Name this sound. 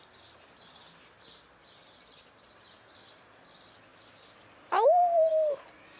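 dog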